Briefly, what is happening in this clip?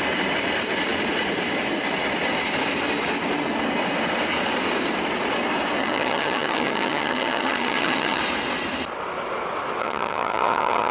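SBB Re 460 electric locomotive and its train of passenger coaches rolling past on the rails: a steady rumble of wheels on track with some clickety-clack.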